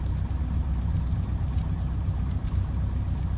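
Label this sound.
aircraft engine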